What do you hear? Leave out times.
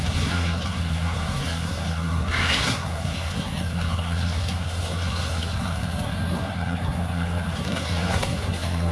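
Forestry mulcher machine's engine running steadily under load, with its backup alarm beeping evenly as it reverses.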